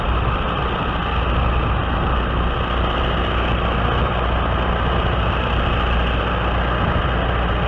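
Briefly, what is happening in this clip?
Biplane's piston engine running steadily in flight, mixed with rushing airflow over the on-board camera's microphone.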